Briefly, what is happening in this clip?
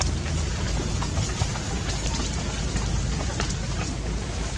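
Steady rain falling, with many scattered ticks of single drops over a low steady rumble.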